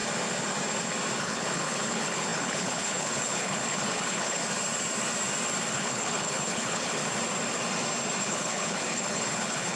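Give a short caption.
Steady turbine whine with a high, constant whistle from a UH-60JA helicopter standing with its main rotor still, before the rotor turns.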